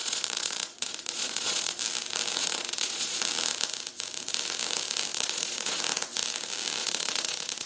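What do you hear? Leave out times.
Wire-feed welder arc welding the steel end of a lawn roller.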